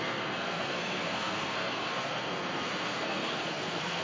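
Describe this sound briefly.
Boeing 737-700's CFM56 turbofan engines at takeoff thrust through the takeoff roll and liftoff, a steady jet engine noise with a faint steady whine.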